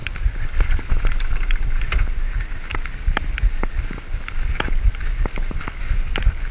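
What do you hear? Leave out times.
Mountain bike rolling fast down a dirt and gravel track: wind rumble on the microphone, steady tyre hiss, and many irregular sharp clicks and rattles as the bike jolts over bumps.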